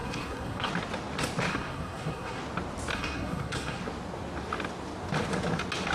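Irregular light clicks and knocks, most of them in two clusters, one a second or two in and a denser one near the end, over a steady low hiss.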